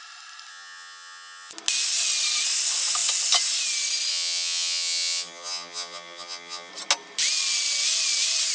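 Small handheld power tool running at speed on the steel, with a high steady whine and hiss, in two runs: one of about three and a half seconds starting about one and a half seconds in, and a shorter one near the end. Between the runs there are sharp clicks and scrapes of the tool against the metal. This is the fresh weld seam on a steel square-tube box being cleaned up.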